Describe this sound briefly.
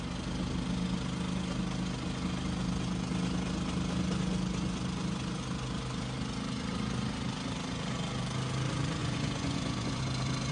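Petrol-engined tamping rammer running under load, its small engine droning steadily over the rapid pounding of the rammer foot compacting soil.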